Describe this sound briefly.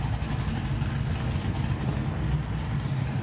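Roots-supercharged V8 with an 8-71 blower, in a drag-built first-gen Camaro, idling loudly with a heavy big-cam lope.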